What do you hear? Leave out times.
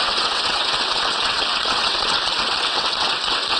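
Studio audience applauding steadily, heard on an old radio broadcast recording.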